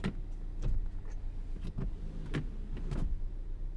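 A Ford Escape's split second-row seatback is being folded down flat. It gives a series of sharp clicks and knocks from the release latch and the seat moving, the loudest a heavy thump about a second in, over a steady low hum.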